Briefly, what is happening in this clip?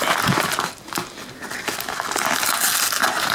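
Brown paper parcel wrapping and its plastic customs pouch being torn open and crumpled by hand: irregular crinkling and ripping.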